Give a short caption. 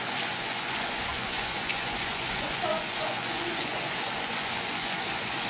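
Steady hiss of a fine water spray from a garden hose falling onto the pool surface, sounding like light rain.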